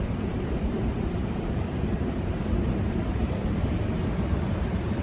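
Steady rushing of river water spilling over a low weir, an even noise heaviest in the low end with no breaks.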